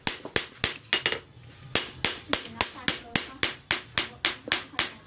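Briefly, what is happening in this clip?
Hand hammer striking a steel sickle blade held in tongs on a steel post anvil.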